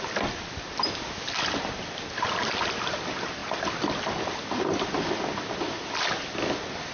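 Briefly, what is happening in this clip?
Small rowboat being boarded and rowed away from a dock: irregular knocks and creaks from the hull and oars.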